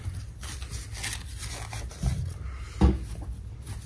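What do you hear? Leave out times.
Soft plush dog toys being picked up and handled from a fabric toy basket: quiet rustling and rubbing of fur and fabric.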